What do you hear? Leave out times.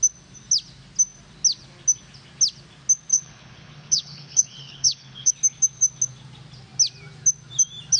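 Caged kolibri ninja sunbird singing: a long, fast series of sharp, high, downward-slurred notes broken by quick rattling trills, over a low steady hum.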